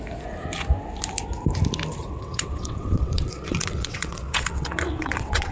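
A cat eating wet cat food at close range: irregular, quick clicks of chewing and licking.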